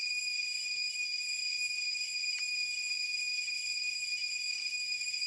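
Steady, high-pitched insect drone, unbroken.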